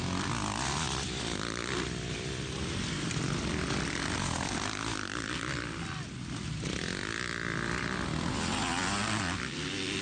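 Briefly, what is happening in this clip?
Several motocross dirt bikes racing, their engines revving up and down in pitch as they accelerate around the track.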